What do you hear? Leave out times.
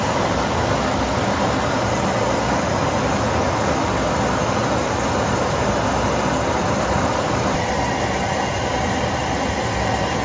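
Steady jet aircraft noise in flight: a constant rush of engines and air with no breaks.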